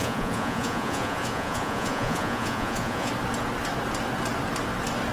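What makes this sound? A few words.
stopclock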